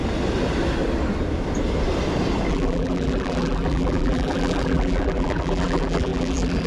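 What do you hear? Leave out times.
CSX double-stack container train's well cars rolling past: a steady rumble of steel wheels on rail with a clickety-clack over the rail joints.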